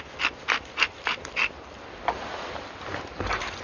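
Wooden pepper mill being twisted over raw spare ribs, grinding in a quick run of clicks about four a second, then fading. A loud thump near the end.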